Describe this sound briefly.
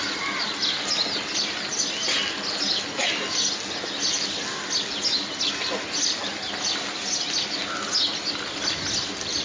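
Small birds chirping in the background: a dense, continuous stream of short high chirps, with a few lower gliding calls now and then.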